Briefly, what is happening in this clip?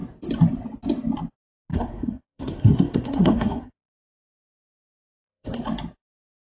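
Computer keyboard and mouse clicking in irregular bursts, each cutting in and out abruptly with dead silence between them.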